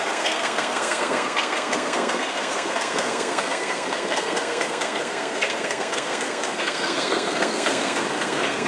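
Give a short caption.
Bombardier R62A subway train (1 train) approaching and running into the station on the elevated steel structure.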